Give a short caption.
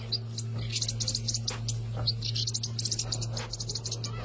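High-pitched chirping in rapid trills that come in short bursts again and again, over a steady low hum.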